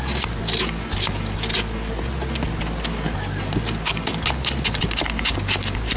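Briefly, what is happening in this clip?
Kitchen knife chopping carrot on a plastic cutting board.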